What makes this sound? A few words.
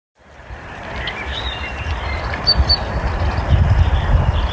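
birds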